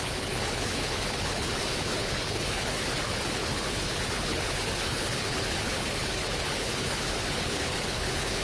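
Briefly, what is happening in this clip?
The Elvo, a boulder-strewn mountain torrent, rushing over rocks and small cascades in a steady, even rush of water with no change throughout.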